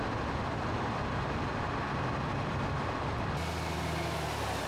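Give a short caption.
Fire engine's diesel engine idling, over a steady hiss of street and traffic noise.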